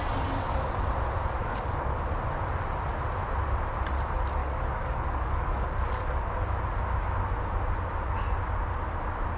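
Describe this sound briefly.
Skydio 2 quadcopter's propellers buzzing as it flies a repeating cable-cam loop, over a steady low rumble. The buzz swells and bends in pitch each time the drone sweeps close and back out.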